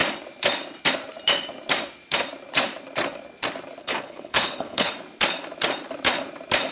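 A stone pestle pounding chillies and garlic in a heavy stone mortar, with steady, evenly spaced knocks about two and a half times a second.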